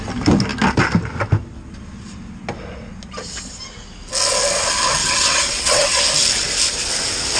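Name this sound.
hose spray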